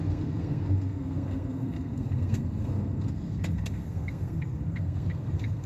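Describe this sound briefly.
Car driving along a city road, heard from inside the cabin: steady engine hum and tyre rumble.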